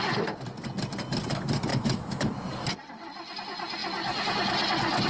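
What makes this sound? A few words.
car engine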